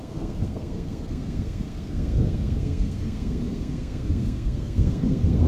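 Wind rumbling and buffeting a camcorder microphone under a tornadic supercell: a low, fluctuating rumble that swells a little near the end.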